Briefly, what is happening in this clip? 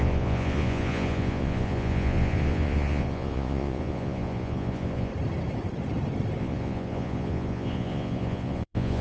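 Steady traffic noise on a busy city street, with vehicles passing and a strong low rumble.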